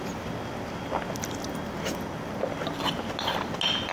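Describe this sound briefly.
Eating utensils clinking and tapping against a dish as food is scooped up.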